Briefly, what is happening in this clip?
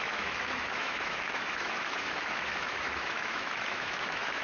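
Theatre audience applauding steadily through a ballet curtain call.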